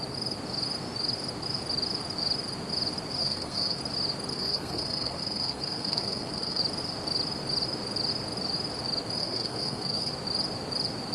Ambiance Nature Night Cricket Calm Loop Stereo
Night Ambiance - Cricket, Calm - Loop
Gear : Sony PCM D100